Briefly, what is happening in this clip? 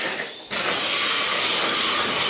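Mini 4WD cars running on a plastic race track: a loud, steady whirring hiss of small electric motors and rollers on the track walls, with a few brief dips.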